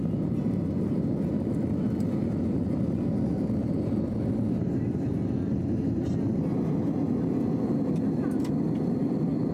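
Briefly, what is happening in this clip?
Steady, loud low rumble of a jet airliner's engines and rushing air, heard from inside the cabin as the plane climbs after takeoff.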